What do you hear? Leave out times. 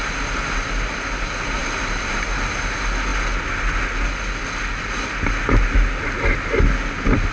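Wind rushing over a helmet-mounted camera on a moving motorcycle, a steady roar with road and engine rumble underneath.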